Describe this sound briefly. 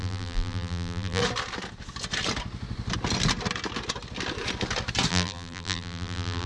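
Motorcycle engine idling steadily, with repeated clanks and clatter of scrap metal dropped into plastic bins and aluminium cans gathered off concrete.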